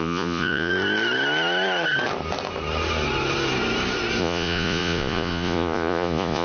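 Ford Focus ST launching hard with its tires squealing: a wavering screech, loudest from about one to two seconds in and weaker after, over the engine revving up and dropping back about two seconds in, then revving up again near the end.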